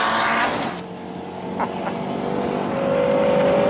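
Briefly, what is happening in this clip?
Cars accelerating hard side by side on a wet road, a tuned turbocharged Mitsubishi Evo VI among them: engine notes climb in pitch through the gears under a loud rush of wind and spray.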